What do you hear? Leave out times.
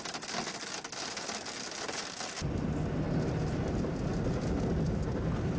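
Heavy rain pelting the windshield and body of a moving vehicle, a dense crackle of drops, heard from inside the cabin. Before and after it comes the steady low drone of engine and road noise, and the sound changes abruptly a few times where clips are spliced together.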